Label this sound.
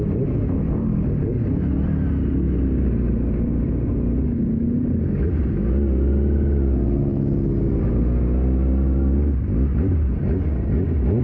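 motorcycle engine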